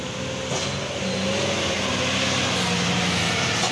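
An Isuzu dump truck's diesel engine labouring steadily as the truck pulls up a steep hairpin bend. It grows louder from about half a second in as the truck comes close.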